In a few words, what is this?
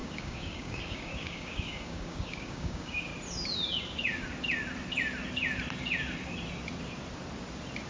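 bird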